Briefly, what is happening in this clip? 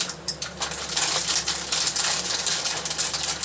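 Light, irregular clicks and taps as chopped capsicum, onion and tomato pieces are picked from a steel plate and set by hand onto a pizza base, over a steady low hum.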